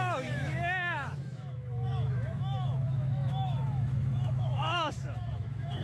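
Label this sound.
jeep engine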